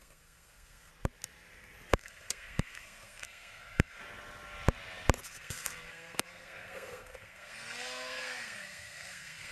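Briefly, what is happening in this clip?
Snowmobile engine coming in from a distance and growing loud as the sled nears, its pitch rising and falling with the throttle.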